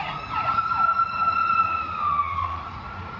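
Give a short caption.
Police car siren wailing in slow rising and falling sweeps.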